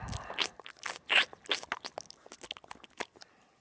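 A quick, irregular run of sharp clicks and crackles close to the microphone. The loudest comes about one and a half seconds in, and they thin out after about three seconds.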